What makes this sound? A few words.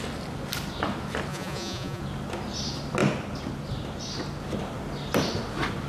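plastic clips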